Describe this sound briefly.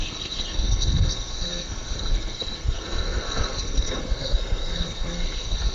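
Black silkie rooster crowing.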